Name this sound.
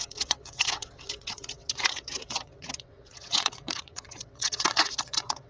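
plastic wrapper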